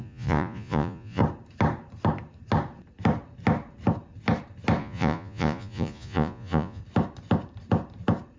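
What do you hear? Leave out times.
Chef's knife slicing button mushrooms on a wooden cutting board.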